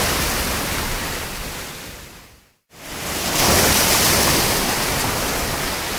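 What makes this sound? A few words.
ocean waves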